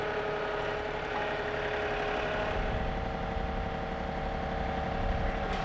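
John Deere compact tractor's diesel engine running steadily at low speed, with only slight changes in pitch.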